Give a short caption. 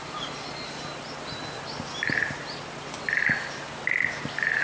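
Schlegel's green tree frogs calling.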